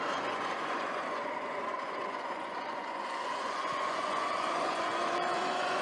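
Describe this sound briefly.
Sur-Ron Light Bee X electric dirt bike riding over dirt.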